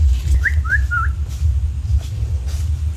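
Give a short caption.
Barefoot footsteps on dry leaf litter under a low rumble, with short high rising chirps.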